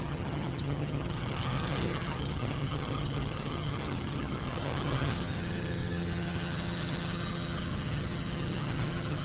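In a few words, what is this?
scooter engine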